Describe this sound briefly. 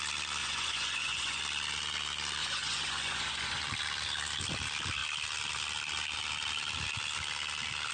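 Sonalika DI-750 III tractor's diesel engine running steadily under heavy load, holding one even pitch, as it drags two harrows through loose soil.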